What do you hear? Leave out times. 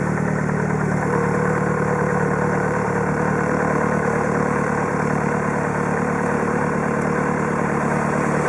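Boat engine running under way.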